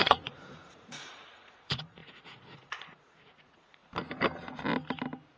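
Handling noise from an air rifle and its scope-mounted night-vision recorder being moved and settled: short bursts of scraping and knocking, with a sharp click about one and a half seconds in and a second cluster of scrapes about three and a half seconds in.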